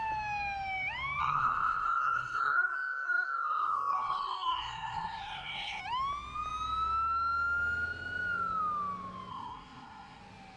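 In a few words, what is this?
siren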